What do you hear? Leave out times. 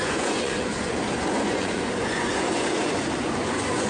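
Double-stack intermodal freight train passing close by.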